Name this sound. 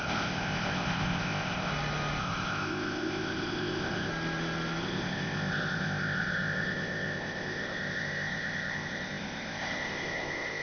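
car engine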